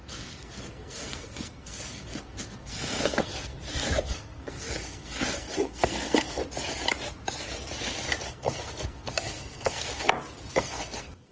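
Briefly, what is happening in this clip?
Hands pressing, squeezing and kneading slime: a dense run of small crackles, pops and squelches.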